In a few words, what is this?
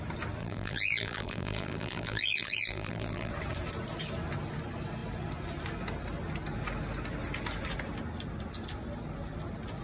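cockatiel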